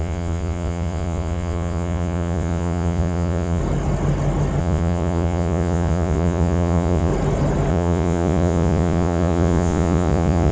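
Alsthom diesel-electric locomotive approaching at the head of a passenger train. The engine's low hum grows steadily louder.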